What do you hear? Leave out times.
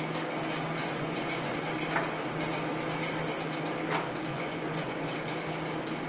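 Scattered sharp metallic clicks and knocks as a Nissan R200B differential is jacked up into the car's frame mounts.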